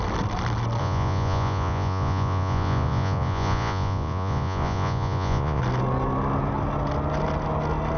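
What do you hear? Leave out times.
Rally car engine heard from inside the cabin, running hard at stage speed.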